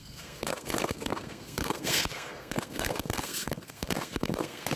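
Ground firecrackers going off in a quick, irregular run of about two dozen sharp bangs, starting about half a second in, with a crackling hiss between them.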